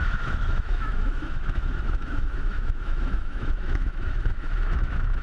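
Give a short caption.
Wind buffeting a GoPro's microphone on the roof of a moving jeepney, with the jeepney's engine and road noise rumbling underneath and a steady high whine.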